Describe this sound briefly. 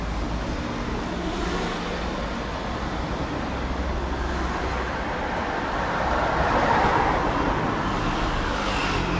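Road traffic on a street: cars pass one after another, each swelling and fading.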